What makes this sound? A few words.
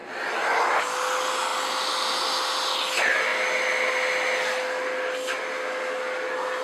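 vacuum cleaner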